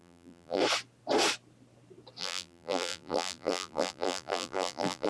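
Bristles of a fan brush scratching down a wet oil-painted canvas in short strokes: a couple of slow strokes, then a quickening run that speeds up to about five scratches a second.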